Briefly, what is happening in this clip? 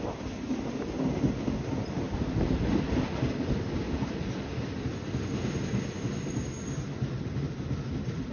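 Railway passenger carriage running along the track, heard from on board: a steady, loud rumble of wheels on rails.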